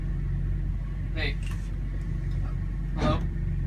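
Steady low rumble of a running vehicle, heard from inside the back among the cargo.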